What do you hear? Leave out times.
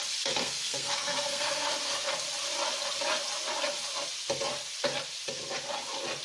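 Ground garlic paste sizzling in hot oil in a metal wok, with a spoon stirring it and repeatedly knocking and scraping against the pan. The garlic is frying toward a light golden brown.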